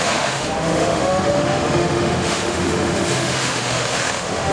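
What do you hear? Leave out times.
Excavator-mounted FAE SCM stump cutter grinding into a stump: a steady, loud machine noise of the spinning cutter head and the excavator's engine, mixed with the crunch of wood and soil being chewed up. The pitch dips and climbs back several times as the cutter bites in and recovers.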